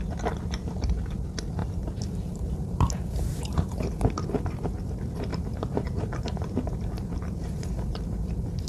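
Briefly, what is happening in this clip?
Close-up chewing and biting of hard white blocks coated in a wet brown paste: a run of crunches and clicks over steady chewing, with a few sharper cracks.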